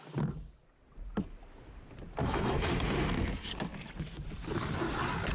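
Kayak hull scraping and grinding over gravel as it is dragged up the bank by its bow handle, with reeds brushing along its sides. A few light knocks come first, and the dragging grows louder about two seconds in.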